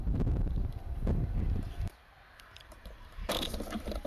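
Strong wind buffeting the microphone: a loud, low rumble with a few knocks for about two seconds that cuts off suddenly. It is followed by a quieter lull, and a loud gusty rush returns near the end.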